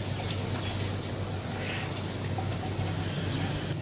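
A spatula scraping sautéed onion and green-chilli masala out of a frying pan into a pot of chicken: a low steady hum through most of it, then a few light knocks and scrapes of the spatula on the pan near the end.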